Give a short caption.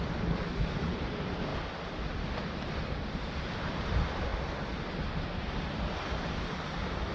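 Small waves washing onto a sandy shore in a steady surf, with wind buffeting the microphone in a low rumble.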